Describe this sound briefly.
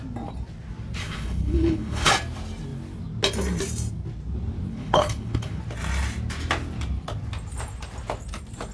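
Stainless steel dishes (plates, bowls and glasses) clinking and scraping as they are picked up and set down. There are several sharp clinks with a short ring, and a few longer scrapes.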